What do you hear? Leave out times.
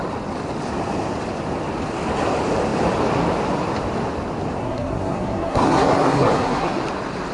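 Sea waves washing up a sandy beach.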